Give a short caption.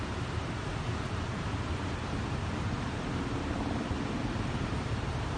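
Heavy monsoon rain pouring down in a steady, even rush.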